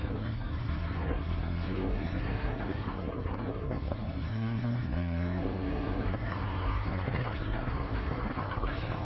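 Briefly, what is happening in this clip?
On-board sound of a motor vehicle under way: a steady engine and road rumble mixed with wind noise, the engine pitch rising briefly several times.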